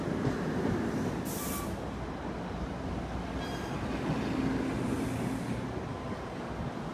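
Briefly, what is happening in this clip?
NJ Transit single-level passenger coaches rolling past along the platform, with a steady rumble of wheels on rail.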